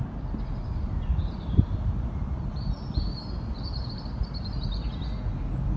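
Outdoor background: a steady low rumble with birds singing in the trees, a longer warbling phrase from about three to five seconds in, and a single soft thump just under two seconds in.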